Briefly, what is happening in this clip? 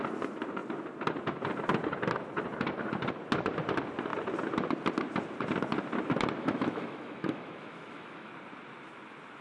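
Fireworks finale.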